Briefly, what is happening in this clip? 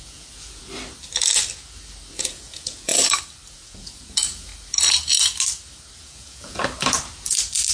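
Irregular clicks, taps and short rattles of small hard plastic and glass objects being handled: a plastic slime tub, a plastic bottle charm and tiny vials of beads and glitter knocking together and against a glass bowl.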